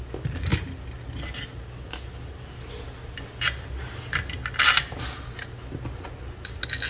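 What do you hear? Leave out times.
Irregular metallic clicks, clinks and jangles from a horseshoe bicycle frame lock being handled, with its keys in the cylinder and its steel brackets, bolts and nuts knocking together.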